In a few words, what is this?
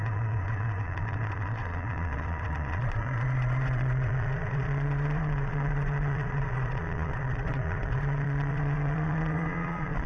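motorcycle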